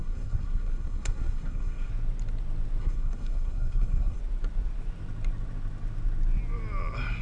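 Steady low rumble around a small fishing boat on the water, with a few sharp clicks and small splashes while a hooked tuna is held on the leader at the boat's side. There is a short vocal exclamation near the end.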